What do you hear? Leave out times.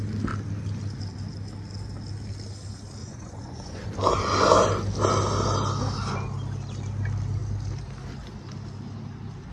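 Muffled rustling and handling noise from a covered camera over a steady low hum, with faint voices.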